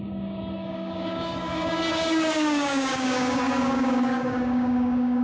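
Turismo Nacional Class 2 race car passing at speed, its engine note growing louder, then dropping in pitch as it goes by about two and a half seconds in.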